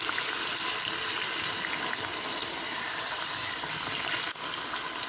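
Poricha pathiri, a rice-flour and coconut flatbread, deep-frying in hot oil in a steel pan: a steady bubbling with many small crackles.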